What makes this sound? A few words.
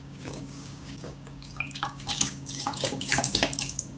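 slime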